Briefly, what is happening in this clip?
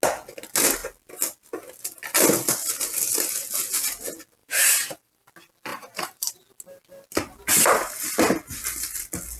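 Plastic shrink wrap being torn and peeled off a cardboard trading-card box, crinkling in short irregular spells with brief pauses between, along with light handling of the box.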